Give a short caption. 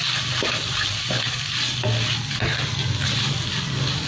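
Shrimp sizzling in hot oil in a nonstick wok over high heat, with a wooden spatula scraping and knocking against the pan at irregular moments as they are stirred.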